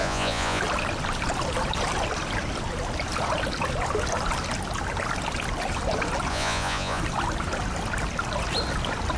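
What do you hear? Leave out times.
Steady trickling and rushing of flowing river water.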